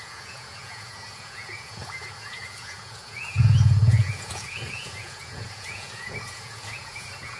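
A tiger gives one short, low growl about three and a half seconds in. Short, high, rising chirps repeat in the background throughout.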